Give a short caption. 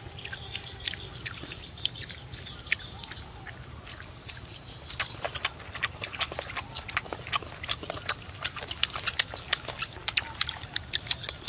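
Boiled pig lung being torn apart by hand and chewed: a dense run of small, irregular wet clicks and smacks.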